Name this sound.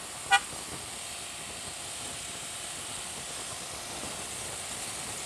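motorcycle horn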